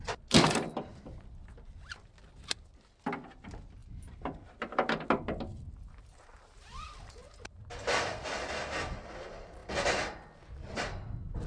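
Steel scaffolding frames being unloaded from a pickup bed: irregular metal clanks and knocks as the frames hit each other and the bed, with scraping as they slide out and a short rising squeal about halfway.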